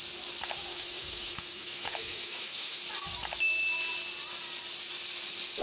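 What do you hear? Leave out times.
Hilsa fish pieces frying in hot oil, a steady sizzling hiss, while a spatula turns them over and knocks against the pan a few times.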